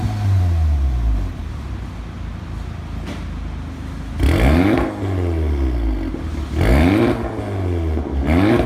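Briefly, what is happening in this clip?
Audi TT 45 TFSI's turbocharged 2.0-litre four-cylinder free-revved repeatedly through an Fi Exhaust valved catback with catless downpipe: about ten blips, each rising and falling in pitch.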